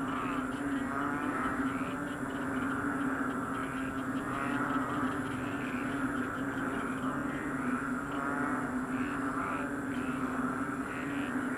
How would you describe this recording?
After som heavy rain in the evening before, there is full activity of the frogs in the field nearby! I belive several hundreds of them in chorus. Palakang bukid is the filipino name of this frog.